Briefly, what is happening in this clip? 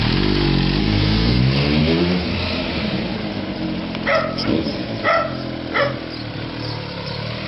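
Benelli TNT three-cylinder engine revved on its stock exhaust, the revs rising and falling.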